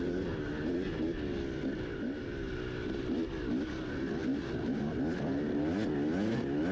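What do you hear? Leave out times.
Dirt bike engine running under way, its pitch rising and falling constantly as the throttle is opened and closed, with a few short knocks along the way.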